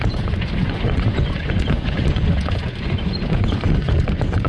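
Kayak being moved along a gravel road: gravel crunching under it, with a busy run of irregular clicks and knocks over a low rumble.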